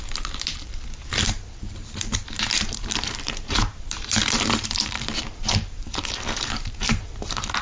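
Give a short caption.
Hands squeezing, stretching and pressing slime studded with foam beads, giving a dense run of crisp crackles, sticky tearing and small popping clicks.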